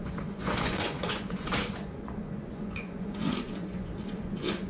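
Plastic potato-chip bag crinkling and rustling in short bursts as a hand rummages in it for chips.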